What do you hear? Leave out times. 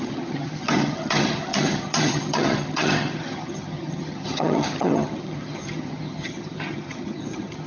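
A series of sharp knocks.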